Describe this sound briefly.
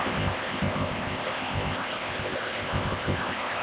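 Steady low hiss of room noise with a faint hum, unchanging throughout, with no distinct events.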